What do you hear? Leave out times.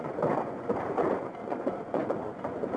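Steam tram carriage rolling along the track: a steady running rumble with irregular knocks and rattles from the wheels and the carriage.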